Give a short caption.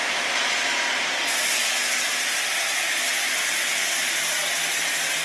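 Multi-blade band resaw running and cutting slab wood into boards: a loud, steady sawing noise.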